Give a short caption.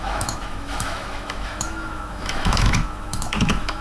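Computer keyboard keys pressed in short, irregular taps, the scattered key presses of working keyboard shortcuts rather than steady typing.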